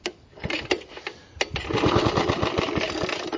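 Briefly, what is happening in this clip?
Suffolk Corporation Mk2 cylinder mower's small petrol engine being pull-started on full choke: a few pulls on the cord with single knocks.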